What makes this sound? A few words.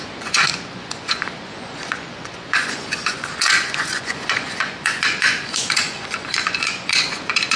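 plastic bag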